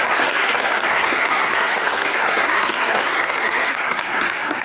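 Audience applauding with a dense, steady patter of many hands, which begins to die away near the end.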